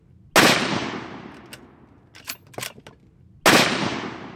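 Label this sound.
rifle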